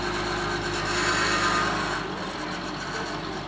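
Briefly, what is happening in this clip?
Mercedes-Benz W123 sedan driving off at low speed with its engine running steadily.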